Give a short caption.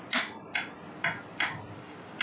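Chalk tapping and scraping on a chalkboard while a word is written: faint, irregular short clicks, about a dozen of them.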